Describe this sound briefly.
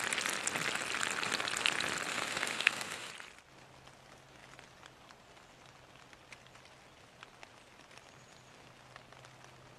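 Rain falling on wet fallen leaves: a dense patter of drops.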